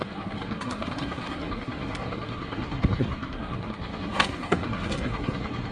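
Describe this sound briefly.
Small fishing boat's engine idling steadily.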